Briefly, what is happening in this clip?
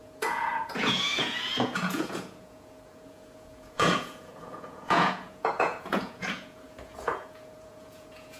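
Thermomix TM5 being opened after a mixing run.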